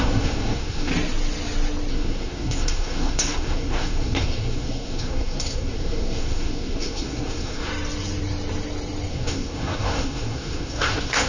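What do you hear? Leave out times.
Eating by hand: luchi (puffed fried bread) being torn and chewed, with scattered small clicks and clinks against plates and glasses, over a steady faint hum.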